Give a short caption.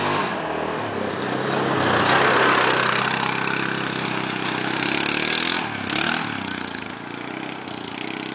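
ATV (quad bike) engine revving up and down as it rides a muddy trail, its pitch rising and falling with the throttle.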